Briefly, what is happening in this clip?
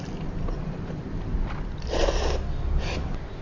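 Close-up eating sounds of instant ramyun noodles: several short, loud slurps as the noodles are drawn into the mouth, with chewing between them.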